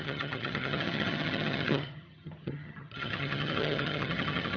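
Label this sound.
sewing machine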